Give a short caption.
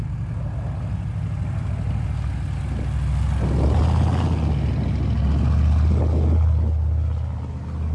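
1993 K1500 pickup's 6.5-litre turbo-diesel V8 working as the truck pushes snow with its plow.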